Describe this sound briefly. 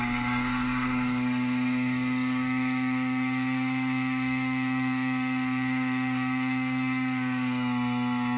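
A model plane's DLE 30 single-cylinder two-stroke gasoline engine running steadily over a low rushing noise.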